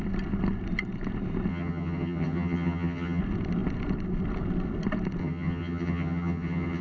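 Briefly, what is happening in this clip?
Steady rumble of wind and tyre noise from a mountain bike riding along a dirt trail, picked up by a GoPro camera carried on the ride.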